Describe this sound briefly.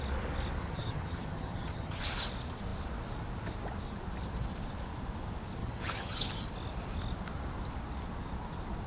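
Insects calling: a steady high-pitched chorus.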